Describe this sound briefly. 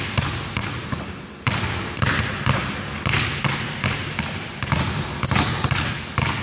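Two basketballs dribbled at once on a hardwood gym floor.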